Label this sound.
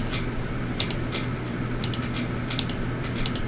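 computer mouse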